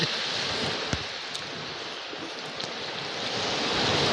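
Steady wash of sea surf on the shore, swelling toward the end, with a few faint clicks over it.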